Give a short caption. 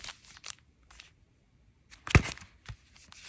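Clear plastic packaging crinkling and tearing as sealed stationery packets are handled and opened, in irregular bursts with short pauses.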